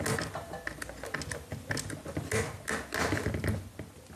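Small screwdriver tightening a wire's clamp screw in the output terminal of a plastic DIN-rail over/under-voltage protector, making a run of irregular clicks.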